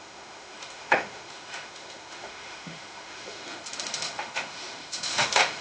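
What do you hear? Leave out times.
Latex rubber trousers squeaking and rustling as the legs move and rub against each other and the hand.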